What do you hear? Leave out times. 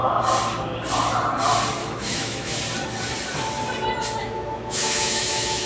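Hankyu electric train at the platform letting off compressed air: a quick series of short hisses.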